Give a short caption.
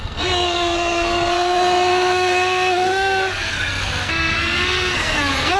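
Force 32 nitro engine of a Losi 8IGHT 1/8-scale truggy revving on warm-up runs.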